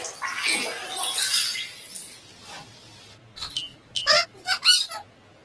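Heavily distorted, effect-processed audio from a Talking Tom game clip. It opens with about two seconds of harsh noise, and then, just past the middle, comes a cluster of short squeaky pitched cries before the sound drops low.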